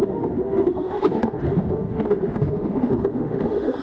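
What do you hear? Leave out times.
Muffled rumbling and bubbling water noise picked up underwater through a camera housing during in-water boat hull cleaning.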